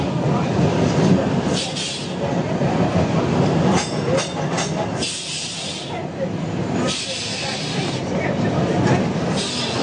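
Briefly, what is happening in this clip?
Vintage English Electric tram car running along street rails, heard from the driver's platform: a steady rumble and rattle of the car on the track.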